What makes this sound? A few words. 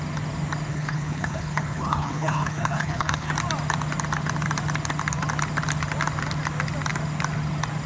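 clapping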